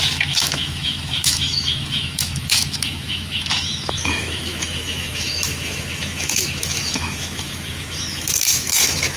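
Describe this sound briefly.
Dry twigs and sticks snapping and rustling as they are broken and gathered by hand: a scattered series of sharp cracks.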